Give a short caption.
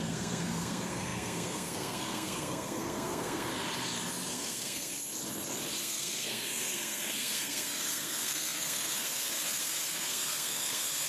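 Mini puller tractors' turbocharged racing engines at full throttle dragging a pulling sled.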